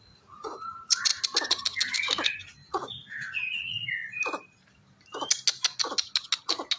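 Albino greater coucal giving rapid clicking calls mixed with short chirps and rising whistles, in bursts: one from about a half to four and a half seconds in and another near the end.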